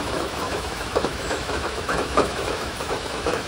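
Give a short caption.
Steady rain pattering, a dense, even hiss of many small drops ticking close by.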